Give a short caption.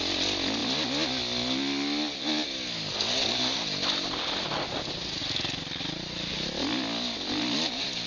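Suzuki RM-Z450 motocross bike's single-cylinder four-stroke engine being ridden hard round a dirt track, its revs rising and falling again and again. Heard close up from the rider's helmet, with a steady rush of wind and noise over it.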